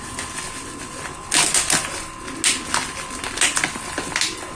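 Grated parmesan being shaken out of its container over a lasagne: a string of sharp, irregular taps and clicks, starting nearly one and a half seconds in.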